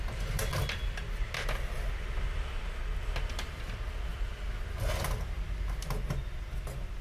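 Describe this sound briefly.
Scattered clicks and light knocks of a charger circuit board and its small cooling fan being picked up and set down on a workbench, over a steady low background rumble.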